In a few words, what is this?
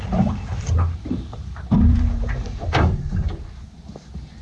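outboard motor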